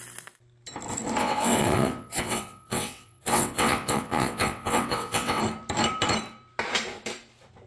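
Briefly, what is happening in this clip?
Gas-shielded flux-cored (dual shield) arc welding.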